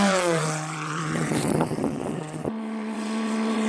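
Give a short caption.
Cessna 172 Skyhawk's piston engine and propeller flying low past.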